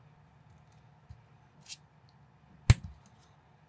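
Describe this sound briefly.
Plastic LEGO-compatible bricks clicking and snapping together as they are pressed onto a round plate and joined by hand.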